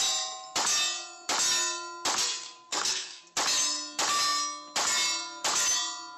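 Lever-action rifle fired nine times in quick, even succession, a bit under a second apart, each shot followed by the ring of a hit steel target. The ringing pitch changes from shot to shot as different plates are struck, and it fades out after the last shot.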